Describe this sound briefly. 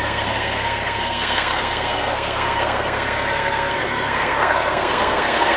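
Peterbilt 379 semi truck's diesel engine idling with a steady low hum.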